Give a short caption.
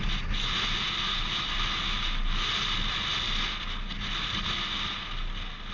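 Wind buffeting a hood-mounted camera's microphone in uneven gusts that swell and fade, over a steady low rumble.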